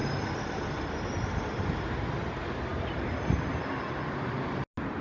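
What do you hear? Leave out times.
Rubber-tyred light rail people-mover cars running on an elevated concrete guideway.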